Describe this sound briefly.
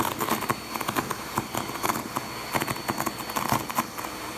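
Vacuum cleaner running steadily through its hose, with a steady hum and a high whine. Squares of tissue paper rustle and crackle as the hose sucks them up off the carpet.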